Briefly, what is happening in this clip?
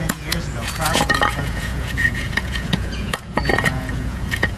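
Carving hatchet (Gränsfors Large Carving Axe) chopping a green walnut ladle blank held upright on a wooden chopping stump.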